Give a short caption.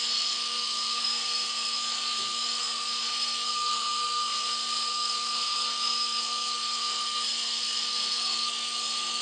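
A 5 W diode laser engraver (Algolaser DIY kit) running while it cuts MDF: a steady fan-like whoosh with a thin whine that creeps up slightly in pitch.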